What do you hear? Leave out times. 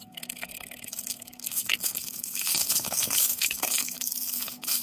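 Close-miked eating of a burger.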